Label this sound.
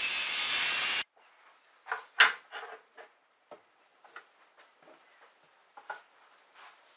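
power tools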